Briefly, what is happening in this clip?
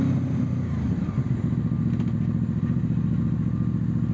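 Honda VFR800X Crossrunner's V4 engine heard from the rider's seat.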